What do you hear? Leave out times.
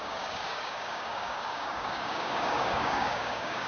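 Steam locomotive working a train, heard at a distance as a steady rushing roar of exhaust and steam.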